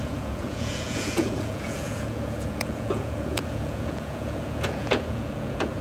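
A steady low mechanical hum throughout, with scattered light clicks and taps from hands working a coolant drain hose fitting on a radiator's quick-connect drain.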